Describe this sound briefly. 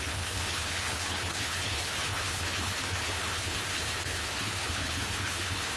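Chicken and onions sizzling steadily in a hot wok, the sizzle easing slightly over time.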